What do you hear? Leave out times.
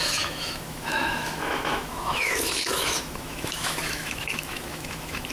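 Close-miked chewing and biting of spicy beef soup (yukgaejang) with rice, with frequent small wet mouth clicks.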